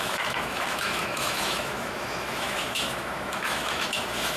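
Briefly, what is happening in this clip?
A flat reed weaver being drawn in and out between the reed spokes of a basket: faint, scattered creaks, ticks and rustles of reed rubbing on reed.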